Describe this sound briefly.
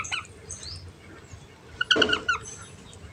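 Green parakeet chirping.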